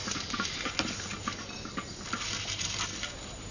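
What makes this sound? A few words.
paper money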